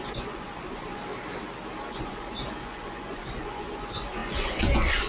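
Computer mouse clicking: about five sharp, light clicks spread out, then a louder, duller knock near the end.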